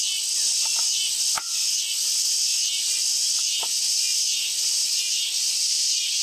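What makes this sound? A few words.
insects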